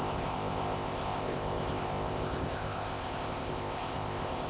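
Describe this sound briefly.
Steady running noise of an electric passenger train heard from inside the carriage, rolling through a tunnel.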